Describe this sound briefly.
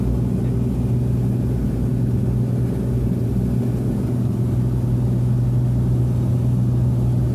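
Cessna 210 Centurion's six-cylinder engine and propeller droning steadily inside the cockpit on approach to landing.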